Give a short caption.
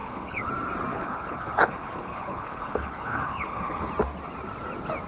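A large flock of chickens in a poultry shed, a dense, steady mass of clucking and calls, broken by a few sharp clicks.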